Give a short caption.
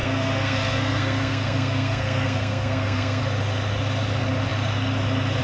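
A large John Deere tractor running under steady load as it pulls a forage chopper that is chopping windrowed alfalfa and blowing it into a wagon.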